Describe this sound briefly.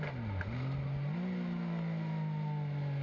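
Legends race car's Yamaha four-cylinder motorcycle engine heard from inside the cockpit on track, its pitch climbing and falling again and again as the car accelerates and slows through the corners.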